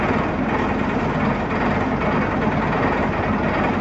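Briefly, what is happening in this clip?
Steady background noise: a low hum with an even hiss over it, unchanging throughout and with no distinct strokes or clicks.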